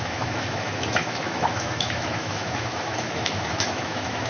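Battered eggplant slices (beguni) deep-frying in hot oil in a kadai: a steady sizzle with scattered crackling pops.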